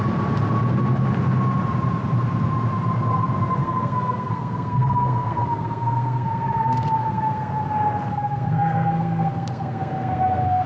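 A single whining tone slides slowly and evenly downward in pitch and cuts off near the end, over a low rumble of outdoor background noise.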